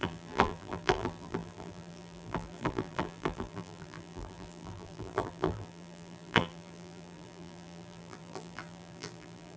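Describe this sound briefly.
Kitchen utensils clinking and knocking against dishes and a pan.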